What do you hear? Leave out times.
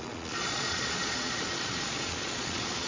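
Banana-and-maida batter sizzling as it is ladled into hot oil in a nonstick pan.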